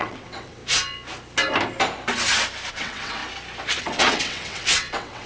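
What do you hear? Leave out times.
Irregular metal clanks and knocks, some briefly ringing, from the firebox of Soo Line 2719's ALCO H-23 Pacific steam locomotive as the fire is tended at its first test firing.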